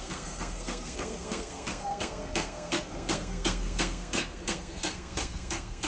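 Regular metallic clicking, about three clicks a second, from a socket wrench turning the clutch centre nut of a Bajaj CT motorcycle. Near the end comes a louder, longer stretch of metal scraping noise.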